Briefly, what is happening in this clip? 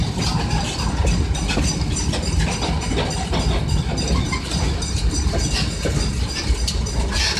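Loaded freight train's oil tank cars rolling past at close range: a steady low rumble of steel wheels on rail.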